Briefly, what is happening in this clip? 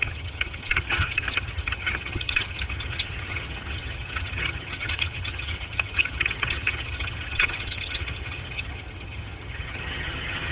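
Mountain bike riding fast down a rocky dirt trail, heard from a camera mounted on the rider: steady wind rumble on the microphone with frequent clattering and rattling as the bike goes over rocks.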